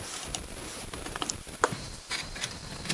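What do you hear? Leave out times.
Small screwdriver scraping and picking at a split wooden handle on a rusty metal crank arm: faint, scattered small clicks and scrapes.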